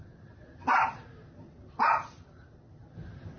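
A dog barking: three short single barks about a second apart, with quiet between them.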